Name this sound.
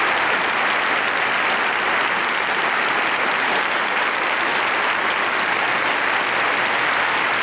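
audience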